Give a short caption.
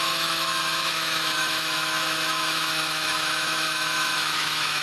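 Suzuki PV moped's small single-cylinder two-stroke engine held at high revs in a burnout, its rear tyre spinning against the pavement.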